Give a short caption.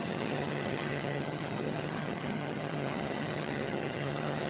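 Double-stack intermodal container cars rolling past close by: a steady rumble of steel wheels on the rails with irregular clicks and clatter, and a few brief high wheel squeals now and then.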